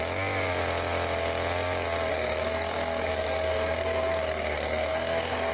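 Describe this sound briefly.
Baumr-Ag SX72 two-stroke chainsaw cutting through a log at full throttle, its engine note steady under load.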